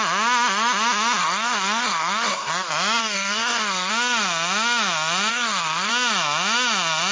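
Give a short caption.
Two-stroke chainsaw at full throttle, ripping a Borneo ironwood (ulin) log lengthwise.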